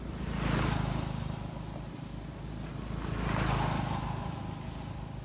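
Two motor vehicles driving past one after the other, each swelling and fading, the first loudest about a second in and the second near four seconds.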